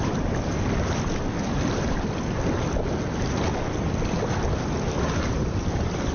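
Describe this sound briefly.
Steady wind noise buffeting the microphone over the wash of shallow surf.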